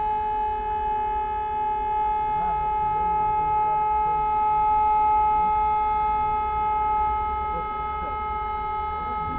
Na Nivách, Česká Lípa - Siren test
Regular testing of urban sirens with reporting
Liberecký kraj, Severovýchod, Česká republika, 5 August 2020, 12:00